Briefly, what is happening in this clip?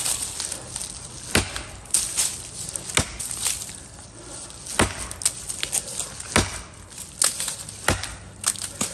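An axe chopping into the trunk of a standing tree, cutting a notch in its side.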